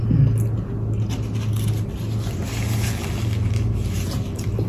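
Close-up eating sounds: chewing and small handling noises of food, over a steady low hum.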